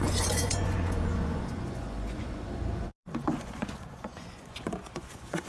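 A machine runs with a steady low hum, likely the plastering machine, until it cuts off abruptly about three seconds in. Then come scattered sharp metallic clinks and scrapes of hand tools on a building site.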